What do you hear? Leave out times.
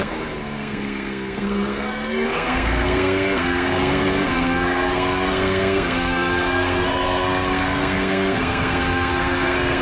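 Onboard sound of an Aston Martin AMR23 Formula 1 car's turbocharged V6 hybrid engine at full throttle.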